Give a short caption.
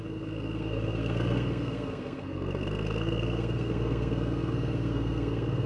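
Motor vehicle engine running and being revved.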